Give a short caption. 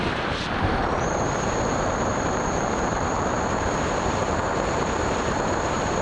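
Wind rushing over the microphone of the onboard camera on a Skyhunter RC plane in flight.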